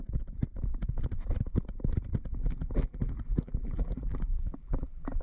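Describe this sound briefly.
Footsteps of a player running on dry dirt, heard as a quick, irregular run of loud thuds through a body-worn action camera.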